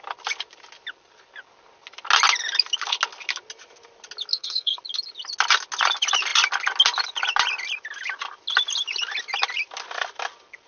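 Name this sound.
clicks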